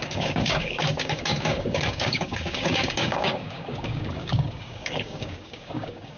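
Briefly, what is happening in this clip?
Water splashing and sloshing against a boat's side, with irregular knocks and clatter of gear being handled over the gunwale.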